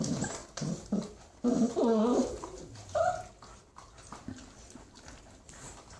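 Five-week-old hound puppies crowding over a bone, giving short whimpering cries as they jostle; the loudest cry comes about two seconds in. Scattered clicks of chewing and scuffling run underneath and carry on more quietly after the cries stop.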